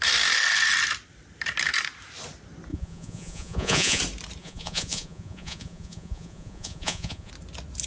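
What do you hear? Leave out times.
Die-cast metal toy cars being handled: scattered sharp clicks and taps as doors and parts open and snap shut, with small metal-and-plastic rattles and a few longer scraping sounds.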